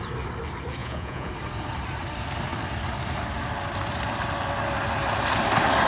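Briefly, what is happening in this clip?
Pro Boat Stiletto 29 RC speedboat's brushless electric motor whining at a steady pitch with a hiss of water under the hull.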